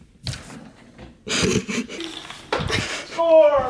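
A light knock about half a second in, then breathy bursts of laughter and a short vocal sound that falls in pitch near the end.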